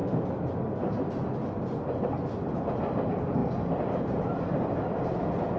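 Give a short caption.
KiHa 100 diesel railcar running at speed, heard from inside the car: a loud, steady rumble of engine and wheels with wheel clicks over the rail joints, as the train passes into a tunnel.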